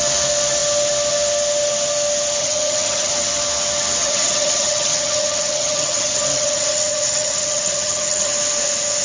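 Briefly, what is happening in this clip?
Teknojet automatic carpet washing machine running steadily as it scrubs a soapy carpet: a constant whine over a high hiss.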